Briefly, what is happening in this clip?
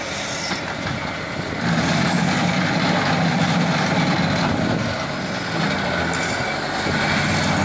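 Forklift engine running as the forklift drives and raises its bucket hopper.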